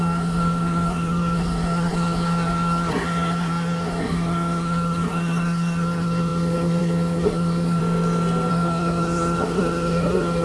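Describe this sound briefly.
RepRap Prusa-Mendel 3D printer printing.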